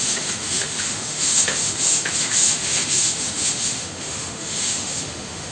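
Chalkboard being erased by hand: a series of quiet rubbing strokes of the eraser across the board.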